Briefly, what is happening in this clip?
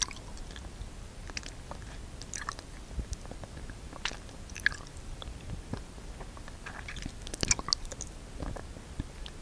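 Close-miked wet mouth sounds of a hard-candy lollipop being sucked and licked: irregular sticky smacks and clicks of lips and tongue on the candy.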